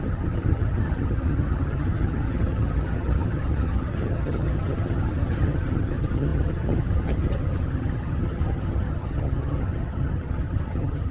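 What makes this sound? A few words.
train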